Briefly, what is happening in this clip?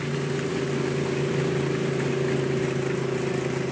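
Six- and eight-cylinder off-road race vehicle engines running and revving together.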